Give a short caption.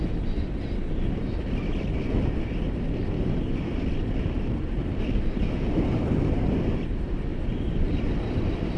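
Wind buffeting a handheld action camera's microphone in paraglider flight: a steady, deep rush of airflow noise with no breaks.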